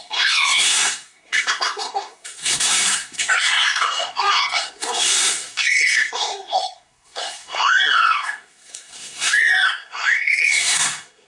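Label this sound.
baby laughter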